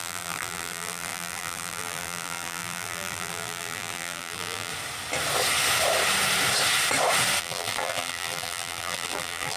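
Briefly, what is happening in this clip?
Spice paste frying and sizzling in oil in a wok while a spatula stirs it, scraping against the pan in many short strokes.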